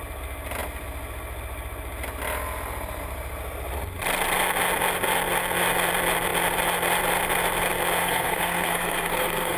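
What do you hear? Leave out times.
Kawasaki Ninja 250R parallel-twin with a Dan Moto aftermarket exhaust running at a steady cruise, with wind rush over the bike-mounted camera.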